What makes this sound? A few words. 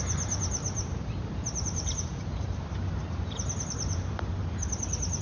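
golf putt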